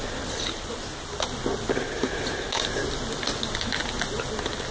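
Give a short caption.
Tape being slowly peeled up from a tabletop: faint crackling with a handful of small, sharp ticks as it lets go.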